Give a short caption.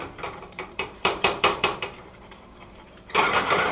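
Spatula working around the inside of a frying pan full of setting omelette egg, making a run of quick clicks and scrapes against the pan.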